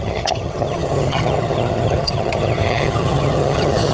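A steady engine drone with a low hum that grows louder towards the end. A few sharp clicks come in the first half, and a run of short falling bird chirps comes near the end.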